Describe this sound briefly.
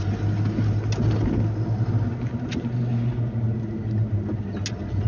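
Car engine and road noise heard from inside the cabin while driving, a steady low drone whose pitch steps up and down several times as the car's speed changes.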